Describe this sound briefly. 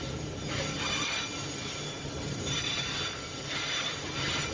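Loaded iron-ore gondola wagons rolling slowly past with a steady low rumble of wheels on rail.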